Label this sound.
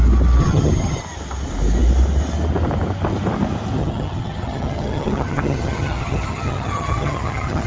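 wheel loader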